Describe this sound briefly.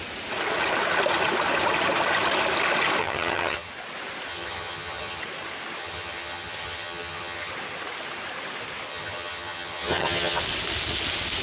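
A wood fire crackling.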